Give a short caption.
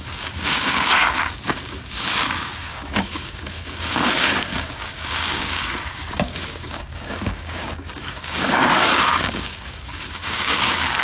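Soap-soaked, lathered sponges squeezed and rubbed by hand: irregular wet squelches and crackling of foam, with a few sharp clicks.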